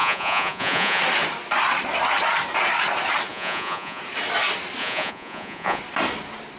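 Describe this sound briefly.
Pencil scratching along a clear plastic set square as lines are ruled on a hardwood board, in a run of short strokes with the square rubbing on the wood between them.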